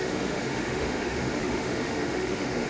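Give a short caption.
Steady background room noise: a low, even hum with hiss that holds at one level throughout, with no distinct knocks or clatter from the food being handled.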